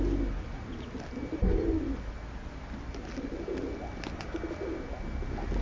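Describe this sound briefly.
Turkish dönek (tumbler) pigeons cooing over and over, the low coos overlapping, with scattered short clicks and scuffs.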